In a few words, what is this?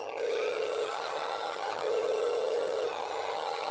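RC truck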